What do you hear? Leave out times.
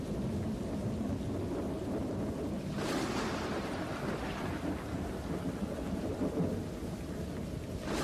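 Violent thunderstorm around a tornado.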